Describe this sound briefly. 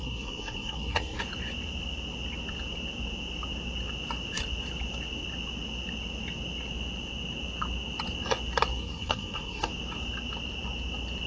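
Night insects trilling steadily on one high pitch, with scattered sharp clicks and crunches of raccoons eating dry food from bowls.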